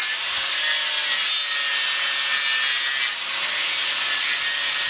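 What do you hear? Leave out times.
Electric angle grinder with an abrasive disc running continuously against a block of monkeypod wood, shaping a tiki carving. Its motor whine wavers, sagging and recovering in pitch as the disc bites into the wood.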